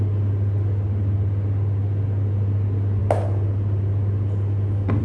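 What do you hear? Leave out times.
Three light clinks of a metal spoon against a stainless steel pot as cooked instant noodles are scooped out into a bowl.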